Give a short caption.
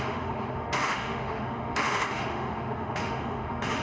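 T-72 tank's diesel engine running steadily, heard through the turret-mounted camera.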